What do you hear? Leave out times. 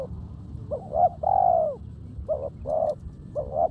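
Spotted dove cooing.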